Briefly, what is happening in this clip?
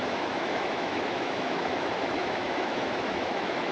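Fast-flowing river rushing over rocks and rapids below a low waterfall: a steady rush of water.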